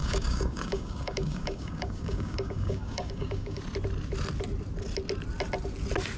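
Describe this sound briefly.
Hand stroking a cat's fur right by the microphone: irregular crackling, scratchy rustles and small clicks.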